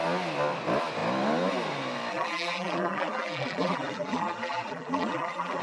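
Dirt bike engine revved hard in repeated bursts, its pitch rising and falling about once a second, as the bike is pushed and driven out of a deep mud rut.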